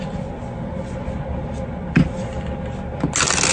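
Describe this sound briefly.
A deck of cards being handled and shuffled.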